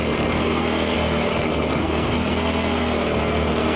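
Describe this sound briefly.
Engine-powered brush cutter running continuously while cutting grass, its engine note wavering a little as it works.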